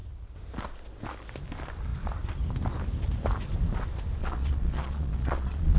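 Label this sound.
footsteps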